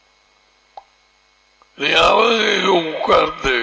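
A man's voice: after a pause of near silence, loud vocal sounds break out about halfway through and run for almost two seconds. There is a faint click about a second in.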